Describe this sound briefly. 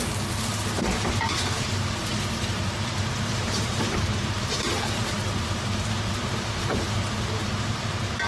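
Rice noodles (bihon) being stirred and tossed in a stainless steel pot with a slotted metal spoon, over a low, steady sizzle, with occasional sharp clinks of the spoon against the pot.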